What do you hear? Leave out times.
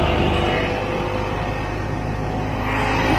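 A 1967 Ski-Doo Olympique 250 snowmobile's two-stroke engine running under way.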